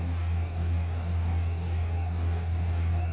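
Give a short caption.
Tour boat's engine running under way with a loud, steady low drone, heard from the stern deck.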